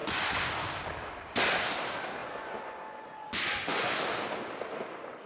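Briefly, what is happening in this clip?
Fireworks display.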